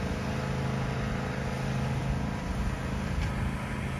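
Riding lawn mower's small engine running steadily as it drives along the street, a low hum that fades a little over the last couple of seconds.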